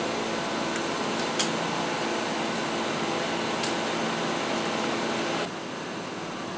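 Steady drone of heavy construction machinery engines running, with two short high clinks about one and a half and four seconds in. The drone drops to a lower level about five and a half seconds in.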